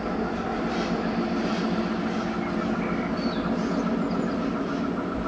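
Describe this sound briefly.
Electric trains running on a curved double-track line.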